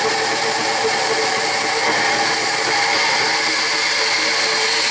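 Bandsaw running steadily, its blade sawing through thin-wall tubing held in a vise.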